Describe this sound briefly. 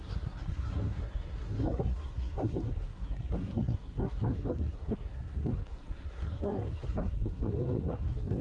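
Wind buffeting the microphone of a road bike's camera on a fast descent: a steady low rush broken by irregular gusts.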